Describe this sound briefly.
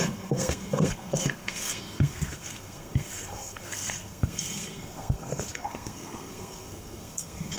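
Light taps and short scrapes of a cooking pot against a glass baking dish as sauce is poured out of it.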